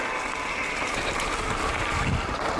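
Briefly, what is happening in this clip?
Electric mountain bike ridden uphill: a steady rolling noise from the tyres on the track, with occasional sharp clicks and knocks from the bike, and wind on the microphone.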